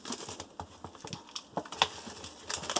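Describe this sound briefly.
Plastic shrink-wrap being slit with a blade and torn off a cardboard trading-card box: scattered scratches and clicks.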